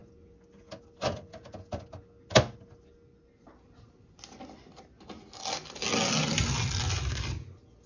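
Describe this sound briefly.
Scattered knocks and clicks from hands handling a newly installed over-the-range microwave and its parts, plugging in its power cord and fitting the turntable roller ring.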